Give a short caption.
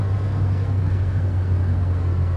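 Austin-Healey 100M's four-cylinder engine pulling steadily on the move, with wind and road noise rushing through the open cockpit.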